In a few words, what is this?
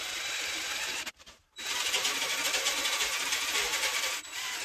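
jigsaw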